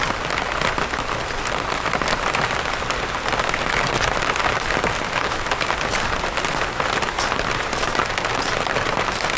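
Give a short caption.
Light rain pattering steadily on an umbrella overhead, a dense spatter of small drop ticks, with the walker's footsteps on a wet gravel path mixed in.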